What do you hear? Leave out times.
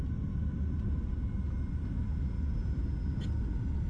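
Cabin sound of a Fokker 70 jet landing.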